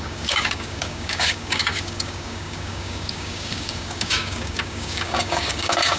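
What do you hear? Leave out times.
Plastic wiring-harness connectors and loose wires clicking and rattling in irregular clusters as they are unlatched, pulled apart and plugged together behind a truck's radio. A steady low hum runs underneath.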